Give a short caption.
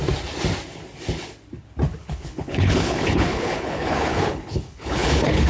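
Packaging rustling and scraping inside a large cardboard box as parts of a boxed gaming chair are handled.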